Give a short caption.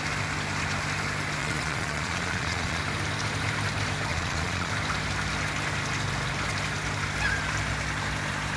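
Steady running, trickling water with a constant low hum underneath.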